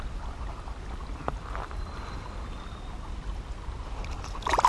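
Shallow stream running steadily, with a short burst of splashing near the end as a small trout held in the water is let go.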